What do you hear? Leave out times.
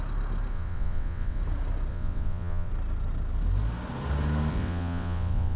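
Dacia Duster driving along a rough gravel green lane: steady engine running with tyre and road rumble.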